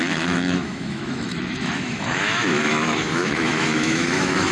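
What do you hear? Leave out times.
Several motocross bikes racing on a dirt track, their engines revving up and down as riders work the throttle through corners.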